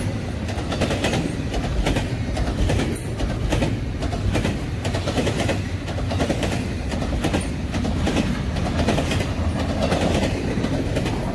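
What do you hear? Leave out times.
Double-stack intermodal well cars of a freight train rolling past: a steady low rumble of steel wheels on rail with repeated clickety-clack as the wheel sets cross the rail joints.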